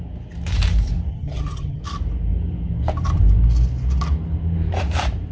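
Hands handling plastic items, an IV infusion set's tubing and a plastic syringe: a string of short rustles, clicks and scrapes, some with a brief squeak, over a low rumble of handling noise.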